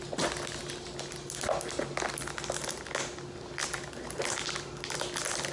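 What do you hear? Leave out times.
Cellophane shrink-wrap on a sealed trading-card deck box crinkling and crackling as fingernails pick and scratch at the tight seal.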